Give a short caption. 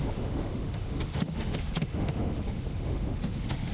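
Steady low rumble of a fishing boat's motor running, with wind buffeting the microphone and scattered sharp taps and knocks.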